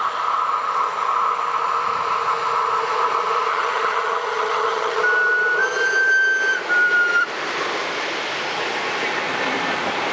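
Re 4/4 I electric locomotive approaching with a steady high whine, then sounding its horn for about two seconds midway, in three steps: one note, a slightly higher one, then back down. The train then passes close, its coaches rolling by on the rails with a steady rush.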